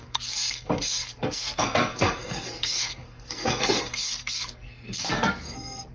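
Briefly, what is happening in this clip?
Trigger spray bottle spraying cleaner into a stainless steel pot.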